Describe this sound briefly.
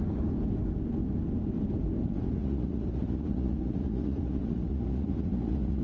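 Loud steady low roar and rumble inside the cabin of a Boeing 737 airliner on its landing rollout just after touchdown: engine roar and the wheels rumbling on the runway as the plane slows.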